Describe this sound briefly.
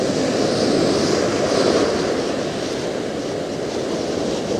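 Ocean surf washing and breaking on the shore, a steady rushing noise, with wind buffeting the microphone.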